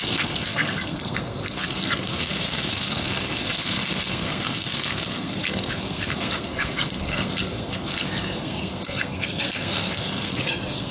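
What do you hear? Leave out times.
Mallard ducks quacking and calling on the water, in dense, busy bursts.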